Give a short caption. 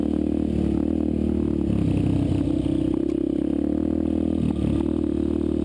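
A Yamaha 125 dirt bike's engine running under a trail rider's throttle. Its pitch repeatedly dips and climbs back as the throttle is eased off and opened again.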